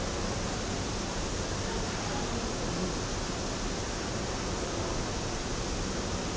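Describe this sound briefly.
Steady, even rushing noise of air handling, with a metro train standing at the platform, doors open.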